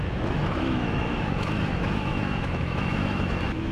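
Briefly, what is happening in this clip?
On-board sound of a KTM SX-F four-stroke motocross bike on track.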